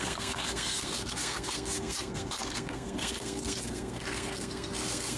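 Paper and card being handled: a journaling card and a paper envelope pocket rubbing and ticking against the journal's pages as they are moved, a string of soft scrapes and ticks that thins out after about three seconds.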